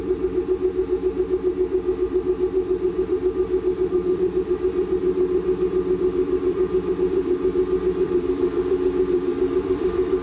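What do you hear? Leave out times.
2008 Ford F-150 FX2 idling steadily through its stock exhaust, heard at the tailpipe as an even, pulsing exhaust note with no revving.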